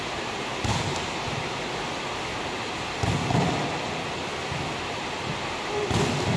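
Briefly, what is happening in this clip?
Volleyballs being spiked and slapping the court in a spiking drill.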